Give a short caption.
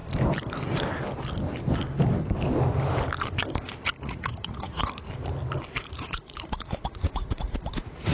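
Close-miked mouth sounds of gum chewing: a rapid, continuous stream of wet clicks and smacks right at the microphone, with a few louder swells.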